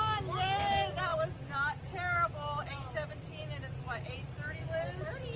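High-pitched voices talking throughout, over a steady low rumble.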